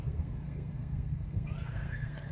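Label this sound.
horse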